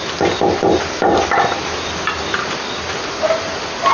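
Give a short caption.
Small metal machine parts clicking and knocking together as they are handled and fitted by hand.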